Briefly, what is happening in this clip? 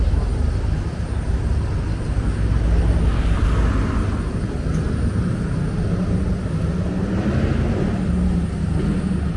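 Steady low engine rumble from a tour boat passing on the river, mixed with road traffic.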